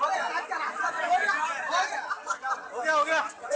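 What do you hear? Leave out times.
Crowd chatter at close range: many voices talking over one another at once, loud and unbroken.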